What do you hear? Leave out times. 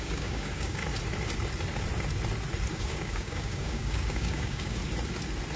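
Steady rain during a thunderstorm.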